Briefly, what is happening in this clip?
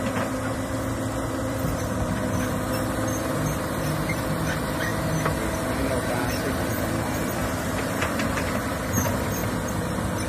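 Komatsu tracked excavator's diesel engine running steadily as the machine digs and moves soil.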